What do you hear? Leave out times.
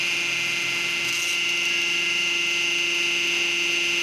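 Hydraulic test bench's power unit running, an electric motor and pump giving a steady hum with a high-pitched whine, driving a telescopic hydraulic cylinder on test.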